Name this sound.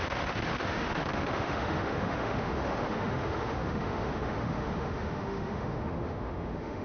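wind noise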